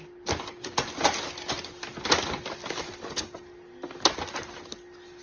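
Brown paper shopping bag rustling and crinkling as a hand rummages in it and pulls items out, with scattered sharp clicks and taps. It dies down about four seconds in.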